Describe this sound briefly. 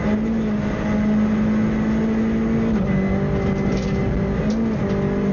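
Renault Twingo R2 rally car's 1.6-litre four-cylinder engine running hard, heard from inside the car at speed on gravel; its note holds near one high pitch, with short dips and rises several times at gear changes and lifts. A thin steady whine runs alongside, and gravel clicks against the car now and then.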